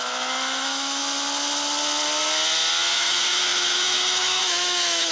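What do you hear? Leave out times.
Honda CBR600RR's inline-four engine revving high on track, with steady wind rush over the bike-mounted camera.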